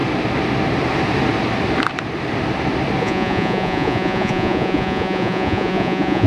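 Steady rushing air and fan hum from a paint booth's ventilation, with one constant tone, and a single brief knock about two seconds in.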